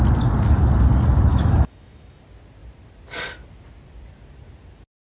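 Wind rumbling on the microphone, with a bird chirping about three times a second; it cuts off abruptly about one and a half seconds in. Then a quiet room, where a man lying on a couch wakes with one short, sharp intake of breath about three seconds in.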